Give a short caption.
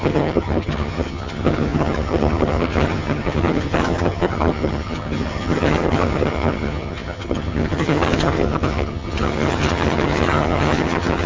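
Downhill mountain bike riding a dirt trail: a continuous rush of tyre and wind noise with many sharp knocks and rattles as the bike hits bumps.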